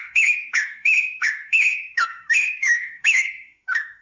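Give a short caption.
Yellow-vented bulbul singing loudly.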